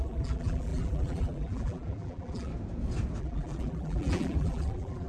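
Scania K230UB city bus in motion heard from inside the cabin: steady engine and road rumble with scattered body rattles, and one louder clatter about four seconds in.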